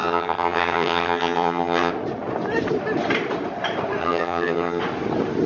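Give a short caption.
Riders screaming and whooping on the Matterhorn Bobsleds roller coaster, over the rush of wind and the rumble of the bobsled running along its steel track.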